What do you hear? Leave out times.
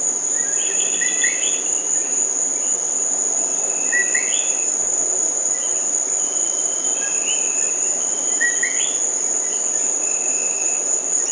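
Night chorus: a steady high-pitched insect trill, with short rising chirps of small tree frogs scattered through it.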